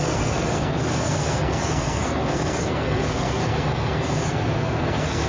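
Rust-Oleum Satin Clear Enamel aerosol can spraying a clear coat onto carved wood in one long, steady hiss. The hiss's highest part fades and returns several times as the can sweeps back and forth.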